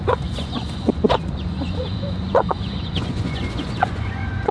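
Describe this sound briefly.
Silkie chickens, young and adult, calling while they feed.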